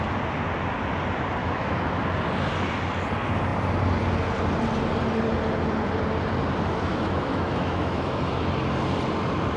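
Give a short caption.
Steady road traffic noise: the engines and tyres of passing cars and other vehicles, a constant wash of sound.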